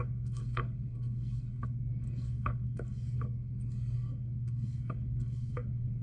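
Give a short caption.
Flat paintbrush stroking and scrubbing acrylic paint onto a primed board plaque: the bristles scratch the surface, first in a continuous scrubbing.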